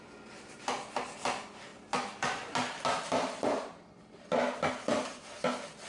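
Disposable aluminium foil pan clacking and crinkling against the counter while a knife saws fat off a raw brisket inside it: a quick series of sharp knocks, about three a second, with a short pause about four seconds in.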